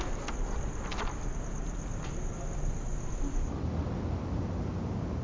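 Night ambience of a cricket's steady high trill with a few sharp clicks and rustles. About three and a half seconds in, the trill cuts off and gives way to a low, even hum of city traffic.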